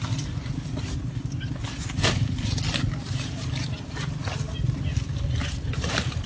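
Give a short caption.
Leaves and twigs rustling, with scattered crackles and snaps.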